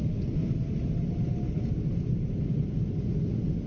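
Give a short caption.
Airliner jet engines heard from inside the cabin.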